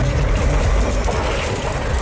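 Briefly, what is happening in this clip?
Large crawler bulldozer running under load as its steel tracks clank and roll over a car, with the car's sheet metal crunching beneath them.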